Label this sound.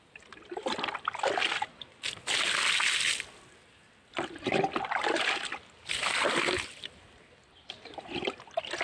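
water splashing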